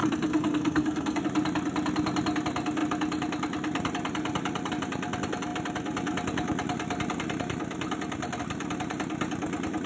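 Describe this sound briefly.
An engine running steadily.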